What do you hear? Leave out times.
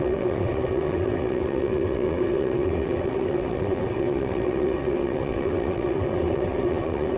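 Intercity passenger train running along the line, heard from inside its last carriage: a steady rolling rumble of wheels on rails with a steady drone.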